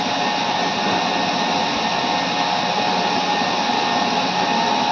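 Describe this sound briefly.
HPE ProLiant DL380 Gen10 rack server's cooling fans running steadily while it boots through its power-on self-test: an even rushing of air with a faint steady whine mixed in.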